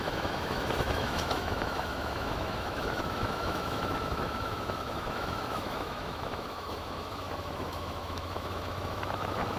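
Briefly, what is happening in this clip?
Motorcycle engine running steadily at low speed on a gravel track, with a faint whine that slowly drops in pitch.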